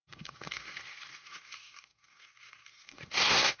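Paper crumpling and crackling, then, near the end, one short, loud rip of paper tearing.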